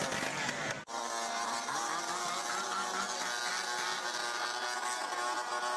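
Loud engine noise, rising and falling in pitch as if revved, breaking off and changing abruptly about a second in and again near the end.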